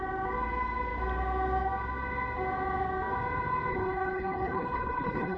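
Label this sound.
siren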